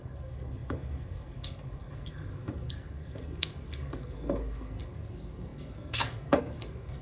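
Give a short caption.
Eating sounds of a person eating by hand: scattered wet smacks and sharp clicks from chewing and licking the fingers.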